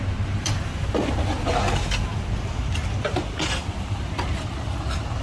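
Diesel engine of heavy earthmoving machinery running with a low steady rumble, with sharp knocks and clanks every second or so, the loudest right at the start.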